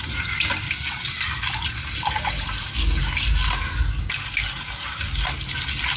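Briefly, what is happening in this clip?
Water in a plastic bowl being stirred and splashed with a plastic syringe, with many small irregular clicks and drips as medicine tablets are mixed in.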